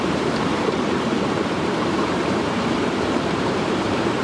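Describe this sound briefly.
Steady rushing of a small stream tumbling over rocks.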